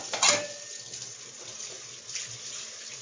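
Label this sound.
water tap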